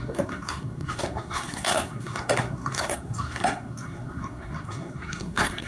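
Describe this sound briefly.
A Jindo dog crunching a dried chicken foot between its teeth.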